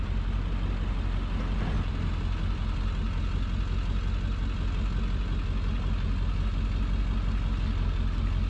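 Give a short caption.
Pickup truck engine running with a steady low rumble, heard from the driver's window.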